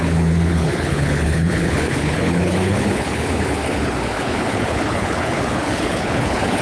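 Steady rushing noise of floodwater running through a street in heavy rain. Under it a low engine hum steps up in pitch and fades out about three seconds in.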